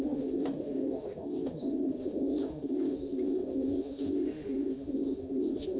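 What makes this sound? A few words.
pigeon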